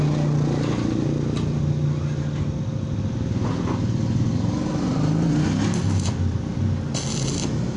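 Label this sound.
arc welder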